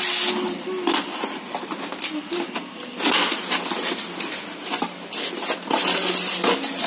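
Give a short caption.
Hands unwrapping and opening a shrink-wrapped cardboard box of poster paints: the plastic wrap crinkles and the cardboard rustles, with many sharp clicks and clinks.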